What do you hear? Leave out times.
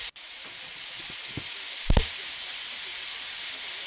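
Steam traction engine hissing steadily with steam, with a few faint knocks.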